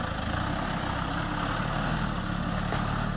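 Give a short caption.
ARO off-road vehicle's engine running steadily at low revs.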